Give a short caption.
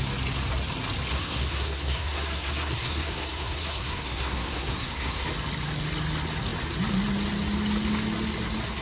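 Koi pond waterfall splashing steadily into the pond.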